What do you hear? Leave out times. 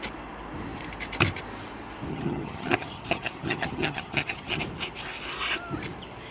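Kitchen knife slicing through raw meat and knocking on a wooden cutting board: irregular sharp taps with short scraping strokes between them.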